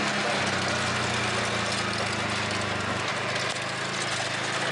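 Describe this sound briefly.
Side-by-side UTV's engine running while driving, its pitch rising and falling several times as the throttle changes.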